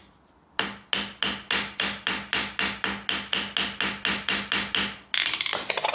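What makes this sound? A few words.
hammer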